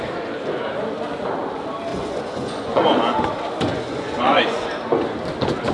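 Indistinct voices talking, with a few short knocks as a climber's hands and climbing shoes meet the plastic holds of a bouldering wall.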